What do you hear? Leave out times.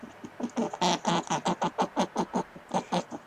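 A hare chewing grass: a long run of rapid, crunching clicks.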